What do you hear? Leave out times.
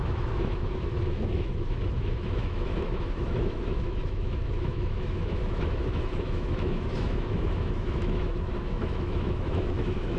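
Wind rushing over a GoPro's microphone while cycling, a steady low rumble with a constant hum underneath.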